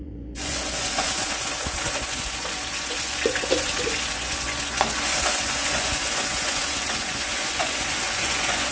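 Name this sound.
frying food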